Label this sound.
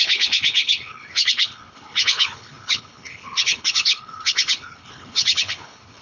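myna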